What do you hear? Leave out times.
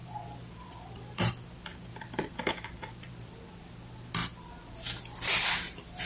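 Small steel watchmaker's tools, a screwdriver and tweezers, clicking against the keyless works of an Orient 59940 movement as the setting parts are taken out.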